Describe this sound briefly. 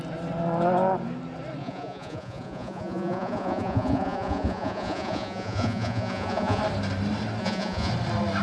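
Rally car engine revving hard through the gears, its pitch climbing and dropping back again and again with each shift and lift.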